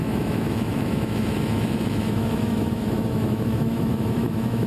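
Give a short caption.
DJI Phantom 2 quadcopter's electric motors and propellers, heard from the camera on the drone itself: a loud, steady buzzing drone with several whining tones that waver a little in pitch as the throttle changes.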